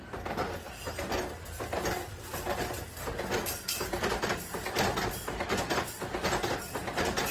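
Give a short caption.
Steel spoon-making machinery running, with steel clinking and clattering in many irregular knocks.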